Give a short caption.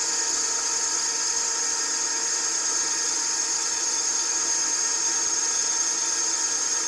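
An industrial lathe turning brass.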